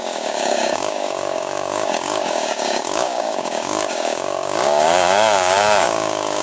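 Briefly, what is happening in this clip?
Two-stroke chainsaw ripping a matoa log lengthwise, its engine speed dipping and recovering repeatedly as the bar bogs and clears in the hard wood.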